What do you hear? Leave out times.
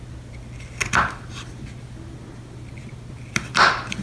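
Small kitchen knife cutting notches into a thick carrot round on a wooden cutting board.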